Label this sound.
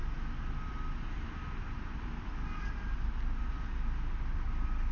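reversing alarm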